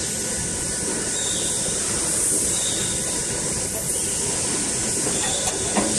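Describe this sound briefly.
A steady high hiss of workshop background noise.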